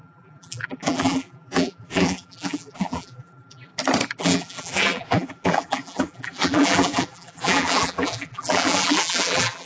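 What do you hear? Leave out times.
Cardboard box being slit with a box cutter and pulled open.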